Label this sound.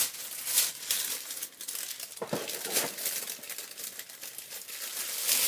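plastic bag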